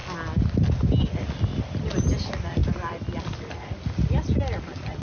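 Footsteps on gravel, with irregular low thumps.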